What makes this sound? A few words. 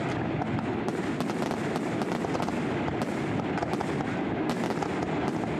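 fireworks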